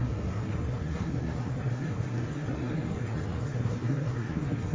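Steady, unbroken low rumble of kitchen machinery, such as a range hood fan or a large burner, running under a big pot of simmering tomato gravy.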